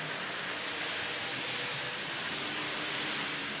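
A steady rushing noise, as loud as the speech around it, swelling in at the start and dropping away near the end.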